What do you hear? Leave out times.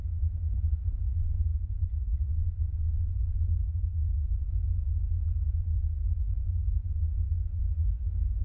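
A 1990 VAZ 21063 with a 1.3-litre four-cylinder engine driving along a sandy dirt road, heard from a camera on its bonnet: a loud, steady low rumble of engine and tyres on the track.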